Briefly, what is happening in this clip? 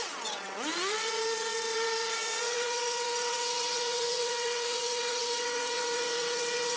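Small petrol engine of a grass-clearing brush cutter running at a steady high pitch.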